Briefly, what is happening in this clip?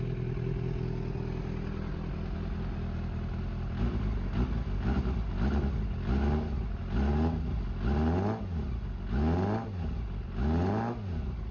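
Suzuki Inazuma 400's inline-four engine breathing through a Danmoto slip-on muffler, revved while parked: it idles.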